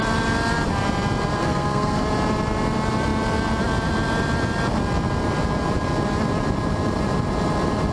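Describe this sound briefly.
TM KZ10B 125cc two-stroke shifter kart engine at full throttle.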